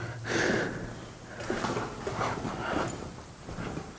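A person breathing close to the microphone: a stronger breath about half a second in, then several fainter breaths.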